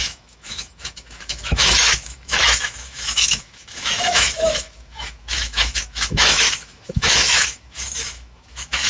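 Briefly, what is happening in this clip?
Bodies and bare feet scuffing, rubbing and thumping on a trampoline mat during grappling with a stuffed toy: an irregular run of rustles and scrapes.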